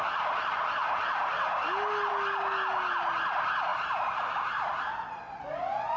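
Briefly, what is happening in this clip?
Police patrol car siren at close range.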